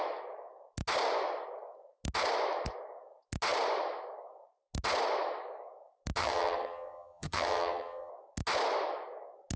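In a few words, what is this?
pistol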